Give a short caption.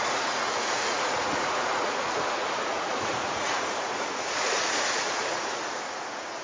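Ocean surf.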